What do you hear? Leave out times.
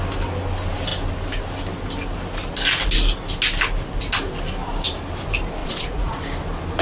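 Metal forks and spoons clinking and scraping against metal trays of noodles, in scattered, irregular clicks.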